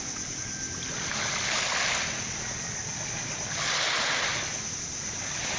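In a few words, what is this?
sea waves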